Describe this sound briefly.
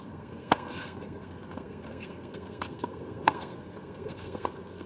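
Tennis racket striking balls and balls bouncing on the court.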